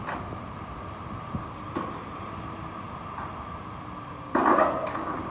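Demolition excavator running steadily while its hydraulic shear works the steel members of a lattice pylon, with a few light clicks. A little past four seconds in comes a louder, short burst of grating metal.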